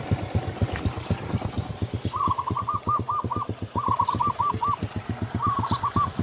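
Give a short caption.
Small motorcycle engine idling with a quick, even putter.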